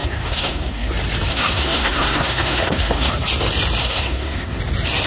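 Dry leaf litter and sandy ground rustling and scuffing in short crackly bursts as an otter and dogs scramble over it.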